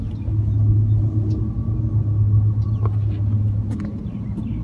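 A vehicle engine idling with a steady low hum that eases a little near the end, and a few faint bird chirps above it.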